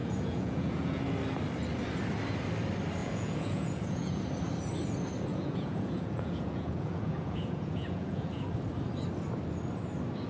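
Steady outdoor background noise with a low hum of distant traffic, and a few faint bird chirps about halfway through.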